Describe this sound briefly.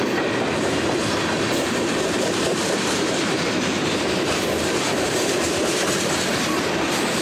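Covered hoppers and gondolas of a mixed freight train rolling past close by, their steel wheels running loudly and steadily on the rails.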